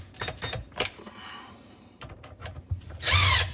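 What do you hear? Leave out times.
Mastercraft cordless drill turning screws in a dishwasher's plastic sump cover, in about six short runs with pauses between.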